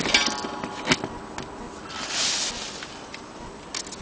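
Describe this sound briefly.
Small metal clicks, taps and scrapes as the brass movement of an antique German strike wall clock is handled by hand.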